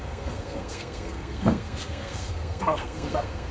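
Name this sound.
pigeon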